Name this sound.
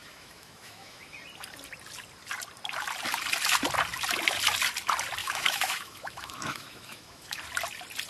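water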